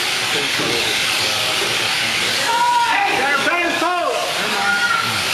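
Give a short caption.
Several electric Tamiya M-03 mini RC cars racing on carpet, their motors and gears whining in repeated rising and falling glides as they accelerate and brake through the turns, over a steady high hiss.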